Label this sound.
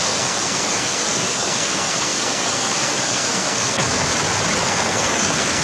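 waterfall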